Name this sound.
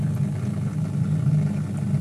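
water pump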